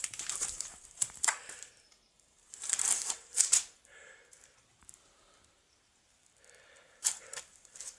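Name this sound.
footsteps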